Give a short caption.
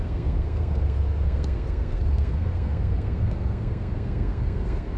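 Steady low outdoor rumble beside a river, with a faint low hum that comes and goes.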